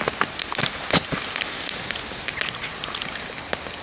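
Small campfire of twigs and sticks crackling, with irregular sharp pops over a faint hiss.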